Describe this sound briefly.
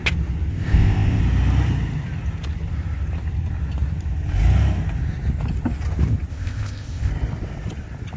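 Jeep Wrangler TJ's engine running at crawling speed as it picks its way over a rock garden, its sound rising and falling several times, with a low rumble of wind on the microphone.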